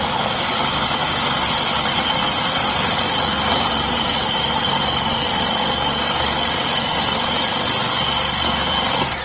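Food processor motor running steadily with a faint whine, blending a spinach and egg mixture into a puree; it cuts off suddenly near the end.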